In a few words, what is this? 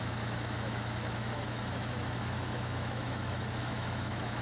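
machinery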